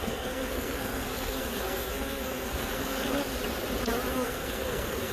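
Honeybee colony buzzing steadily from an open hive box with its frames exposed. A single light click sounds about four seconds in.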